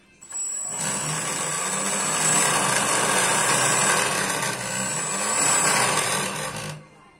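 Homemade electric jet engine (an electric ducted fan in a tube) spinning up about half a second in and running with a loud rushing whine and a steady high tone. Its speed rises and falls twice as the throttle knob is turned, then it cuts off about six and a half seconds in.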